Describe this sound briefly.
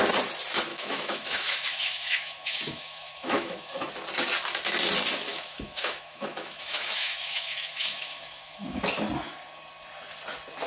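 Clear plastic wrapping crinkling and rustling in bursts as it is pulled off an RC truck's plastic body shell. Scattered light clicks and knocks come from the body and chassis being handled.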